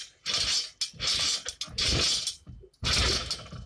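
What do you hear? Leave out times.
Trampoline springs and frame jangling and creaking in a burst with each bounce, in a steady repeating rhythm.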